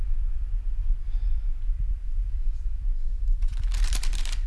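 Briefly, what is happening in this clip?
A deep, steady low rumble.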